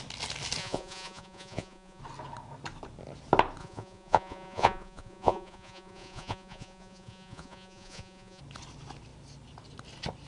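Clear plastic wrap crinkling as it is pulled off a cardboard product box, then scattered sharp taps and knocks as the box is opened and its paper inserts handled.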